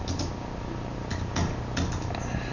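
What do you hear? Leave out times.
Computer keyboard typing and clicking: about a dozen irregular taps while a player's name is searched online.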